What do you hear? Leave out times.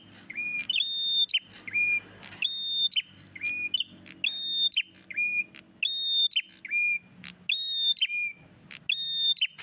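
Caged prenjak kristal songbird singing loud and nonstop, 'gacor'.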